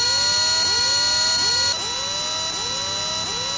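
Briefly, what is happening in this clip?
Electrical whine in the aircraft's intercom audio.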